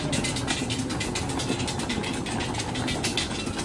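Airport moving walkway running: a steady low hum with quick, even clicking throughout.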